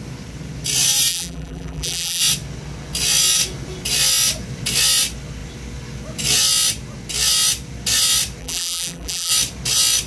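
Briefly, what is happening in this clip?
A hand file rasping across the teeth of a hand saw to sharpen them.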